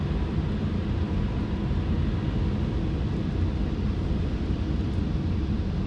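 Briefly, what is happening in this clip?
Steady low rumble of a car driving on a wet freeway, heard from inside the cabin: road and tyre noise on rain-soaked pavement.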